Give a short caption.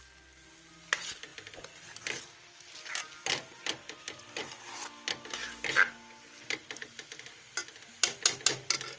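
Metal spoon stirring and scraping potato-and-egg curry around a pan, with irregular clinks and scrapes against the pan as the mixture fries.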